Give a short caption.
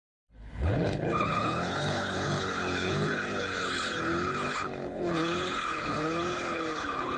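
2018 Camaro SS's 6.2-litre V8 through its NPP active exhaust.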